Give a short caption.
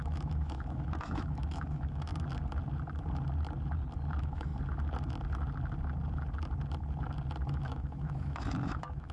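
Riding noise from a road bike in motion: wind rushing over the bike-mounted microphone and the tyres rolling on asphalt, a steady low rumble with a few brief clicks.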